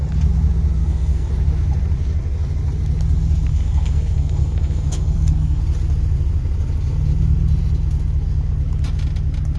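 Ford F-150 pickup's engine and exhaust running as the truck drives slowly off-road through brush: a loud, steady low rumble that swells slightly twice.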